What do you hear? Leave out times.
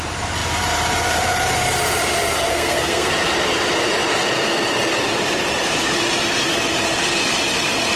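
Diesel locomotive passing at the head of a long train of empty flat wagons.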